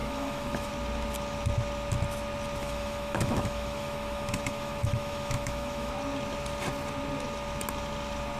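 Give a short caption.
Scattered computer keyboard and mouse clicks, including text being typed, over a steady hum, with a few soft low thumps.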